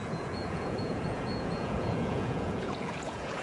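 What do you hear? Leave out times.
Sea waves washing onto a shore: a steady rushing of surf that swells and falls back several times.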